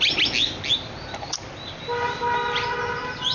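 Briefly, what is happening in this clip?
Wild birds chirping.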